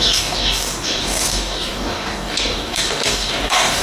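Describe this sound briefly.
Scattered clicks, knocks and short scraping noises of a hand tool and plastic air-intake parts being handled in a car's engine bay while a hose clamp is loosened.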